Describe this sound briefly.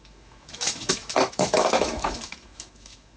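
Dog crunching and chewing a puffed pig snout.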